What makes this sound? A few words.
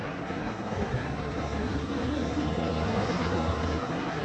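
vehicle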